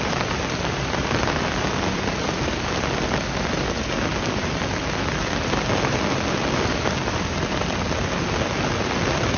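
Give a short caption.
Heavy typhoon rain pouring down steadily.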